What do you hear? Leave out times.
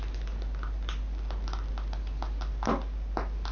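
Plastic piping bag crinkling in the hands as whipped cream is squeezed out, heard as a scatter of short, irregular crackles and clicks.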